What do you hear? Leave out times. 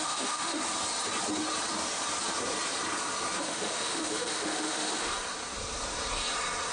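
Steam locomotive 35018 'British India Line', a three-cylinder Merchant Navy class Pacific, moving slowly with its train: a steady hiss of steam over the rumble and clatter of wheels on rails, with a few thin steady squeal-like tones.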